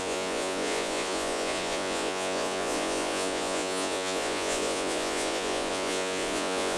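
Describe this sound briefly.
N gauge model trains running on the layout: a steady rattling hiss of small wheels on the track.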